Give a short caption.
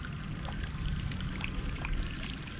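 Water trickling and dripping around a kayak, with many small scattered ticks over a low, steady rumble.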